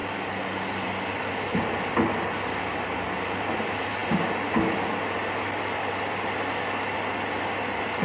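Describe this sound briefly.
Steam hissing steadily from a 38 class Pacific steam locomotive standing in steam, with a few sharp metallic knocks.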